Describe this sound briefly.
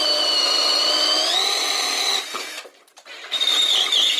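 Cordless drill working into a wooden floor joist overhead, in two runs.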